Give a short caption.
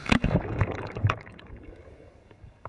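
Jet ski engine running steadily.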